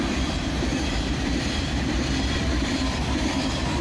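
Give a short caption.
Trains running on the line in two parts.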